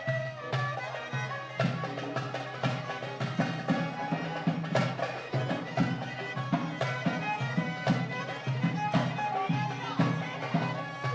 Unnamed Road, Sabirabad, Azerbeidzjan - childeren in a camp full of refugees from war with Armenia
childeren in a camp full of refugees from war with Armenia sing and dance.
Sabirabad rayonu, Azerbaijan